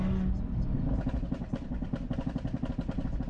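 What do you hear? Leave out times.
Audi RS3's five-cylinder engine and sports exhaust.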